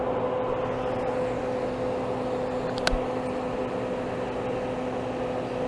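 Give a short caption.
Steady hum of a running electrical machine.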